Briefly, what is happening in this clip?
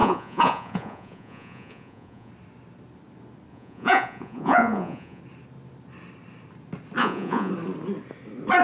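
Puppy giving short, high play barks in several bursts during rough play.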